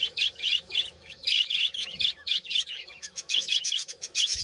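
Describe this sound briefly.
Colony of budgerigars chattering and warbling, the mating calls of a breeding flock: a dense run of fast, high chirps with brief pauses now and then.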